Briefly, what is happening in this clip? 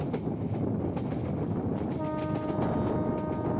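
Heritage train running along the track, with loud steady rumbling and rattling from its wheels and coaches.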